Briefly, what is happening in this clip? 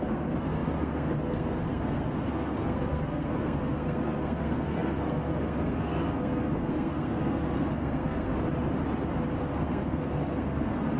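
Cabin noise of a passenger jet in cruise: a steady, loud drone of engines and airflow, with one held hum running through it.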